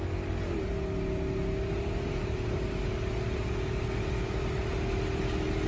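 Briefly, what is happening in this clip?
Holden VS ute's 304 V8 engine running under load while driving, heard from inside the cabin, its pitch shifting a few times.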